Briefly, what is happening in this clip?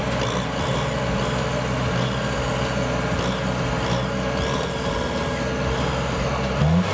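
Diesel engine of a Kubota DC70 crawler combine harvester running steadily at working speed.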